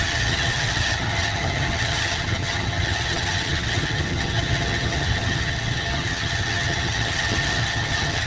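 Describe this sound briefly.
Motorcycle riding at speed on a gravel road, heard from a helmet camera: a steady engine drone buried in heavy wind rush on the microphone.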